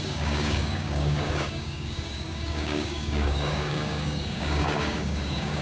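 Brushless electric T-Rex RC helicopter flying 3D manoeuvres: a steady thin motor and rotor whine, with the blades whooshing in swells every second or so as it pitches and turns.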